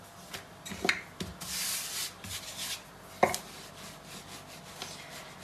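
Wooden rolling pin rolling thin lavash dough over a floured countertop: a soft rubbing hiss in the middle, with a few light knocks.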